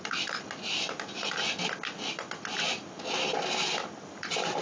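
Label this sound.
RC toy truck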